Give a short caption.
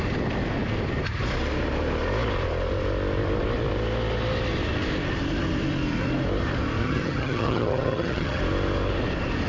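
Kawasaki KLX300 dirt bike's single-cylinder four-stroke engine running under way on a trail, its pitch rising and falling with the throttle.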